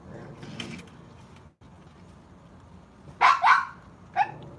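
Raccoons squabbling while feeding: two loud, harsh, short snarling calls in quick succession about three and a half seconds in, then a shorter one a moment later.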